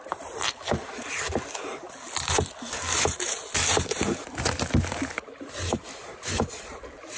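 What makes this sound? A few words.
knife chopping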